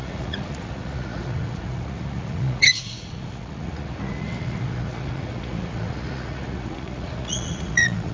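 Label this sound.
lorikeet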